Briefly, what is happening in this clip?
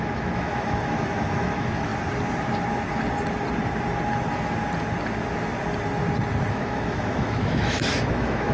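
Swing bridge's drive machinery running as the road deck swings closed, a steady sound with a constant high tone, broken by a few short clicks and knocks.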